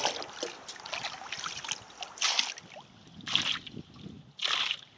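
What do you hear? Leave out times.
Lake water splashing and sloshing as a stainless steel pot is dipped in the shallows and scooped full, in about four short splashy bursts.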